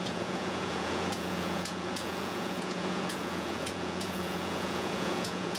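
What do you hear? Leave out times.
Neon sign transformer driving a high-voltage arc at a light bulb: a steady mains hum under a hissing buzz, with irregular sharp snaps. The arc is jumping across the outside of the bulb's base rather than inside the glass.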